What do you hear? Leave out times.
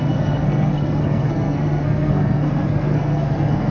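A diesel locomotive engine running steadily at idle: an unchanging low hum with a faint high whine above it.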